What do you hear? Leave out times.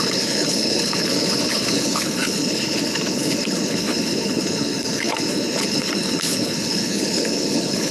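Portable gas burner running under a kettle with a steady hiss, and a few light clicks and knocks over it.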